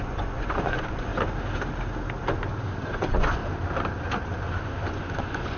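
Vehicle cab noise as a dashcam picks it up: a steady low engine hum under an even hiss, with scattered small clicks and knocks and one louder thump about three seconds in.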